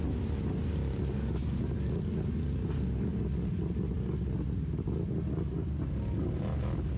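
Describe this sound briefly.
ATV engines running at low speed on a muddy trail, the nearest engine's note rising and falling a little with the throttle.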